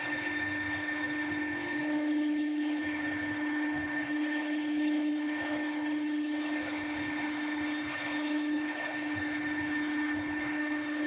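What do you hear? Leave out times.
CNC router spindle running with a steady high whine while its bit carves a relief pattern into a board. The hiss of cutting swells and fades as the bit moves through the work.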